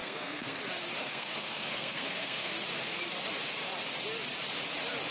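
Water pouring down a decorative rock-wall waterfall in many thin streams, a steady hiss, with faint voices of people mixed in.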